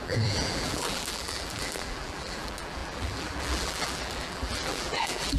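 Twigs snapping underfoot on a forest floor: a few sharp cracks spread out, the loudest near the end with a low thump. A person gives a short grunt about half a second in.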